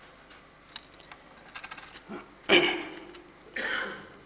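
Paper handling at a lectern close to its microphone: a few light clicks and taps, then two short rustles of paper sheets, the first the loudest.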